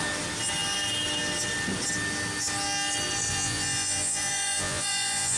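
Heavy-duty CNC router's water-cooled spindle cutting a relief carving into a wooden panel: a steady high whine over a continuous rasping cutting noise, shifting in tone a few times as the cutter changes its path.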